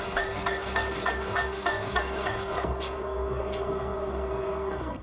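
A rusty steel wheel rim being scraped clean by hand while it sits on a tyre changer: a rhythmic rasping of about three strokes a second that turns into looser rubbing with a few sharp ticks. Under it runs a steady motor hum that stops near the end.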